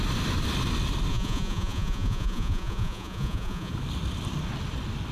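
Ocean surf breaking and foaming around the waders in the shallows, with wind rumbling on the microphone. It eases a little after about two seconds.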